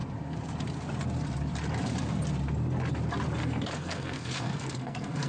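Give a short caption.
Steady engine drone heard from inside a 4x4's cabin as it crawls along a rough, snowy off-road track, with frequent rattles and clinks from loose items and the body jolting over the ruts.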